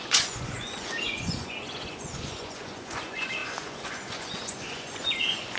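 Woodland birds chirping, with many short, repeated calls, some gliding in pitch. Faint footsteps on the trail's leaf litter, and one sharp click about half a second in.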